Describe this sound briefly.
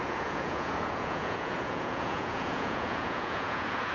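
Road traffic on a highway, with cars and vans passing one after another in a series of swells over a loud, steady road noise.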